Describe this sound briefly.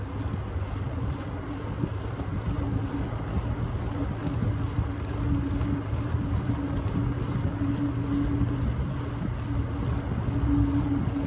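Wind rushing over the microphone and tyre noise from a Trek Marlin 6 mountain bike rolling along the trail.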